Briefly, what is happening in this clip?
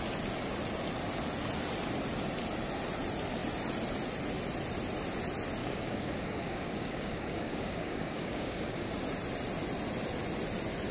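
Steady rush of river water spilling over a low weir and flowing past, one unbroken noise with no pauses.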